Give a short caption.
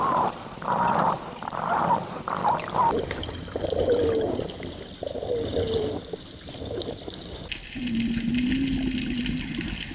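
Underwater scuba breathing through a regulator.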